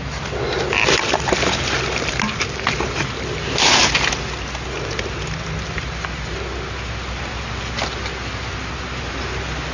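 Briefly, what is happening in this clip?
Rustling of dry leaves and grass as a gloved hand lifts bird eggs from a ground nest.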